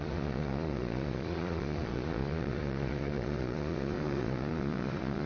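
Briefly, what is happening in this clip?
Pit bike engine under way.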